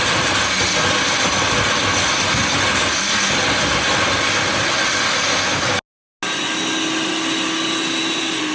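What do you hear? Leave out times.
Countertop blender running, grinding nuts and pitted dates into a sticky laddu mixture.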